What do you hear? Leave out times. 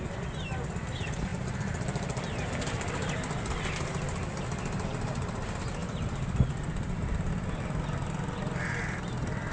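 Birds chirping, with occasional cawing calls, over a steady low rumble.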